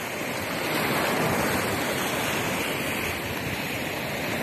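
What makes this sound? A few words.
ocean waves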